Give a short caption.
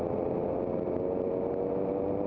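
Trail motorcycle engine heard from on board while riding a dirt track, with wind noise over the microphone.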